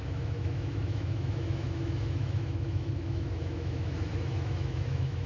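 Fishing boat's engine running steadily under way while trolling: a loud, even low drone with a steady hum above it.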